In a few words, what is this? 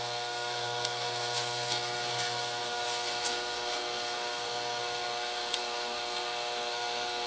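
electrical hum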